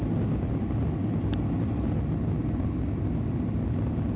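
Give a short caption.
Airbus A350-900 cabin noise in the climb: a steady low rumble of its Rolls-Royce Trent XWB engines and airflow over the fuselage.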